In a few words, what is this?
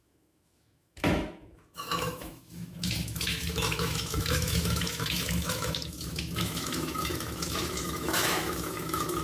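water tap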